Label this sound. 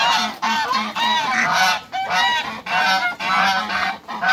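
goose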